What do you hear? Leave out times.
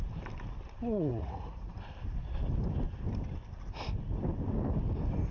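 Mountain bike ridden over a rough dirt track, heard from a handlebar-mounted action camera.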